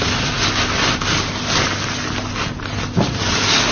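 Rustling and crinkling of a nylon tent carry bag and clear plastic packaging being handled and pulled open, with a light knock about three seconds in.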